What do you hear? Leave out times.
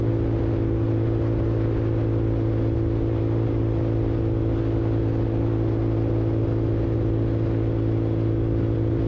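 A 150cc Super Hornet automatic motorcycle's engine running at a steady cruising speed, its drone unchanging throughout.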